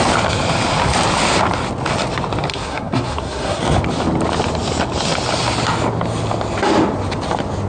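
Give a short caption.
Hands-on work on a tarp-covered dog pen.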